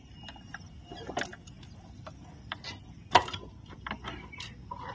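Scattered mechanical clicks and knocks from a Bajaj CT110 motorcycle being readied by its rider, the sharpest about three and a half seconds in.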